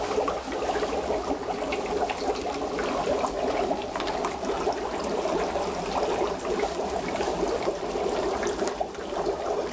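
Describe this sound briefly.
Dry ice bubbling steadily in a utility sink full of water, the carbon dioxide gas boiling up through the water in a continuous dense gurgle.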